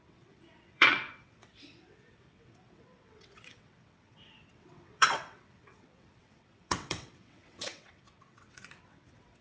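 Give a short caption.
A spoon scraping and knocking against glass dishes as soft butter and cheese are scraped from a glass plate into a glass mixing bowl.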